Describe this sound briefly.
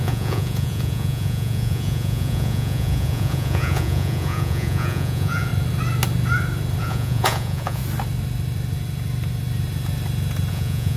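A steady low mechanical rumble runs under scattered light clicks and a few short squeaks from a car's plastic side-mirror housing being handled and pried apart.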